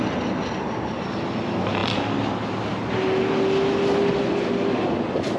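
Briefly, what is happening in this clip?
Road traffic going by: engine hum and tyre noise from passing vehicles, with a few short knocks as a boxed fender is handled.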